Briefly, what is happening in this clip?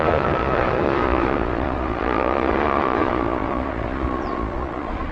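Airbus A320-200 jet engines running as the airliner rolls past on the runway on its landing roll.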